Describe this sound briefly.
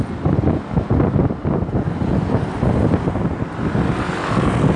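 Wind buffeting the microphone on a moving scooter: a loud, uneven rush of air.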